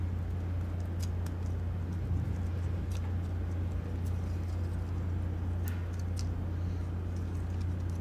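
A few light clicks of small plastic computer-mouse parts being handled and set down on a silicone work mat, over a steady low hum.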